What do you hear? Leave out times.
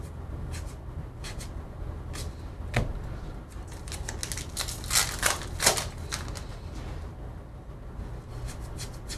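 Cardboard baseball cards sliding across one another as a stack is thumbed through by hand: soft scratchy ticks.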